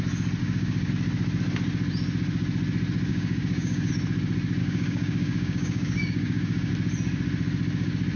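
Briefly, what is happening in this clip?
A steady engine drone with a low, even hum, unchanging throughout.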